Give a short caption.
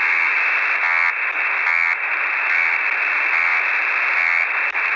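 Shortwave receiver static in USB on 17730 kHz with a faint, repeating pulse from one of the new Russian buzzer signals.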